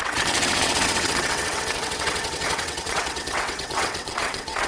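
Big game-show prize wheel spinning, its pointer ticking against the pegs on the rim: a fast blur of ticks at first, slowing to about three ticks a second as the wheel runs down.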